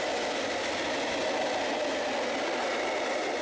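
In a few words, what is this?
freight train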